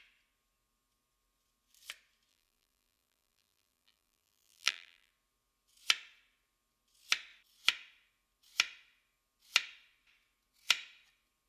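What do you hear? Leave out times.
A kitchen knife slices radishes and carrots on a wooden cutting board.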